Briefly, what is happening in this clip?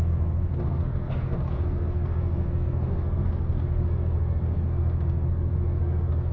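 Inside a city transit bus cruising at highway speed: steady engine drone and road rumble.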